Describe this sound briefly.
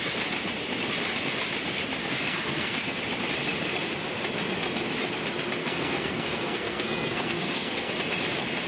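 JR Freight container train hauled by an EF210 electric locomotive passing close by.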